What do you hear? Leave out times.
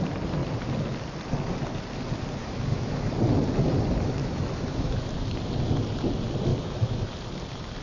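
Steady rain falling.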